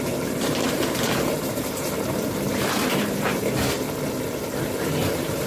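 Meat and onions simmering in liquid in a pot: a steady bubbling hiss, broken by a few brief sharp clicks.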